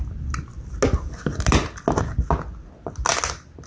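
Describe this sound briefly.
A Border Collie chewing a crunchy pig ear.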